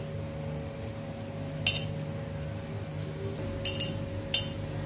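A hand rubbing crumbly flour-and-semolina mixture with ghee in a stainless steel bowl, with three sharp metallic clinks against the bowl, over a steady low hum.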